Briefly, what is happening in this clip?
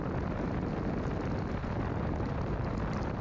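A 2006 Mini Cooper S being driven: a steady, loud mix of engine, tyre and wind rumble, deepest in the low end, with no let-up.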